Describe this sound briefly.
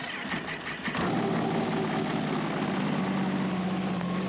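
Snowmobile engine cold-started in deep cold.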